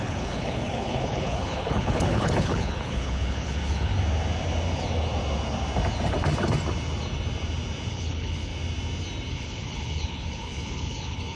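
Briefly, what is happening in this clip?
CSX freight train running past at speed.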